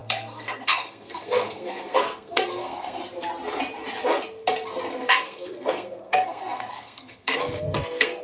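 Metal spoon stirring thick liver masala in a metal pressure cooker, clinking and scraping against the pot's sides with irregular knocks, a few each second.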